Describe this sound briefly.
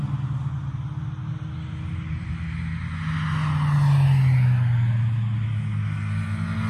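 Cars at speed on a race circuit passing one after another, engines revving hard and shifting gear, each engine note rising and falling as the car goes by.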